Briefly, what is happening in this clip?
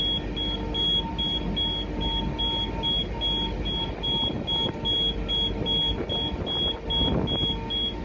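Railway inspection car running at about 125 km/h, heard from inside its cab: a steady rumble of running noise with a constant thin high-pitched whine, and lower humming tones that fade in and out.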